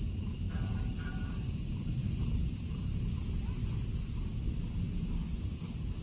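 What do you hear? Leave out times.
Steady, high-pitched drone of insects.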